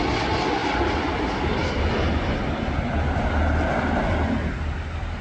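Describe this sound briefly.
Jet engines of a Boeing 787 airliner on landing approach, passing low overhead as a loud rush.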